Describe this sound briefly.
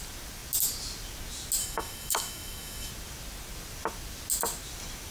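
Computer mouse button clicks as chess moves are made on an online board: short, sharp clicks at an irregular pace, many in quick pairs.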